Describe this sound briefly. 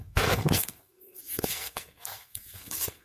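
Scattered clicks, knocks and rustles of handling.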